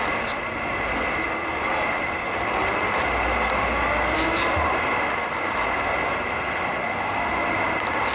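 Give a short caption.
Steady chorus of insects holding several high-pitched tones, one of them pulsing rapidly, over a low background rumble.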